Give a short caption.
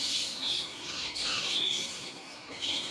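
Parrots squawking and screeching, many short harsh calls overlapping one another without pause, over a faint steady hum.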